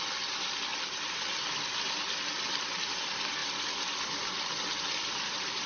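Chicken cubes frying in oil in a pan: a steady sizzle.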